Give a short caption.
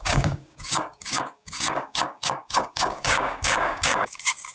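Salted napa cabbage leaves rustling and crackling as hands rub salt into them and wring them out.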